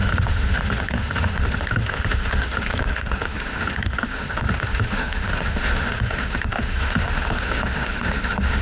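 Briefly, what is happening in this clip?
Steady rain falling during a thunderstorm, with many individual drops clicking sharply on surfaces close to the microphone.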